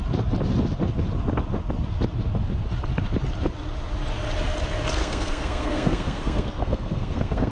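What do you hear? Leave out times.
Strong wind buffeting on the microphone of a mountain bike descending a paved road at speed, steady throughout, with a faint hum that shifts in pitch now and then.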